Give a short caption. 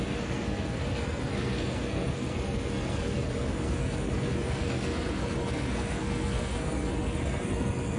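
Jet aircraft engines running nearby: a steady, loud rumble and hiss with a constant whine over it.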